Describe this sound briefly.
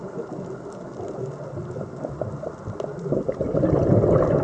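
Scuba diver breathing through a regulator underwater.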